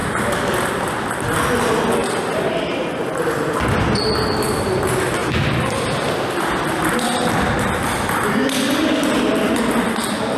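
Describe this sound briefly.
Table tennis rallies: the celluloid ball clicking off rackets and the table in quick runs of hits, with people talking in the background.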